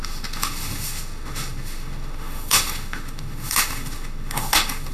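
Light handling of trading-card packaging: faint crinkling, with three sharp clicks about a second apart, over a steady low room hum.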